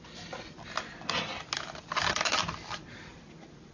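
Cardboard box and foam packing being handled as a microphone in its foam insert is pulled out of the box: a few light clicks and knocks, then a brief scraping rub about two seconds in.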